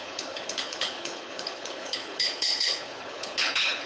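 Small glass bowl clinking against the rim of a glass mixing bowl: a string of sharp, irregular clinks as the last of the semolina is knocked out, with the loudest clusters around the middle and near the end.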